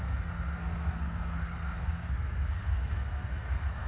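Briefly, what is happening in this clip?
Steady low roar from the sky.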